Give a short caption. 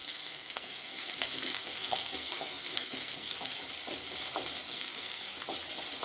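Chopped onion and green chillies sizzling steadily in hot oil in a stainless steel kadai as they are sautéed, with a wooden spatula scraping and knocking against the pan now and then as it stirs them.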